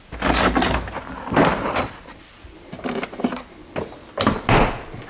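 Items being handled and moved about on refrigerator shelves, with rustling and a few scattered knocks. The loudest, sharpest knock comes near the end.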